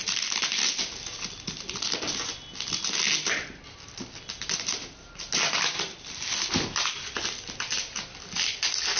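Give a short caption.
Plastic packing tape and plastic wrapping being peeled and torn off a cardboard parcel, with irregular crinkling and crackling throughout.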